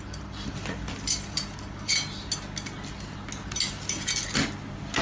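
Light metallic clinks and clatters of kitchen dishes and utensils being handled, a scattered string of sharp clinks with the loudest about three and a half and four and a half seconds in, over a low steady hum.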